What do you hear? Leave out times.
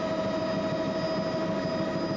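Steady engine drone with several constant whining tones over a hum, unchanging throughout.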